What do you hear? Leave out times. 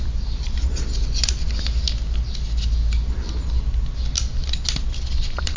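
Small plastic parts clicking and snapping as they are pressed onto a Majorette Tune Ups die-cast toy car, with rustling from handling the car.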